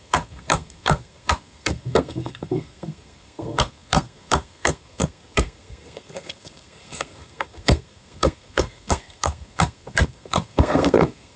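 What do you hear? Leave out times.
Slime being poked and pressed with fingertips, giving sharp wet clicks and pops.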